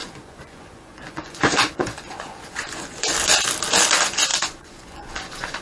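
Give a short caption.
Plastic shrink-wrap being torn and crinkled off a hard plastic tool case, in irregular bursts.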